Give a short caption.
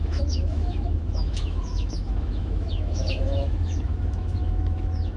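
Chickens clucking, with many short, high, falling chirps scattered throughout, over a steady low rumble.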